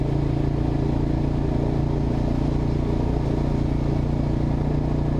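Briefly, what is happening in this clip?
ATV engine running at a steady trail-riding pace, heard from a camera on the rider's helmet.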